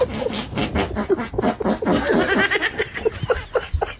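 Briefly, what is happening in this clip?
Animal cries: many short, pitched calls in quick succession.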